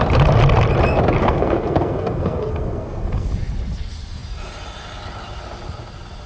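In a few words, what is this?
steam locomotive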